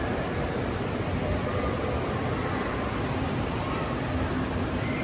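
Steady rushing din of an indoor water park hall: running and splashing water, with faint distant voices blurred into it.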